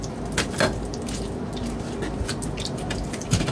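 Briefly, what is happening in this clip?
Kitchen knife clicking and scraping against a plastic cutting board while a raw octopus is cut up by hand. Sharp clicks come at irregular intervals.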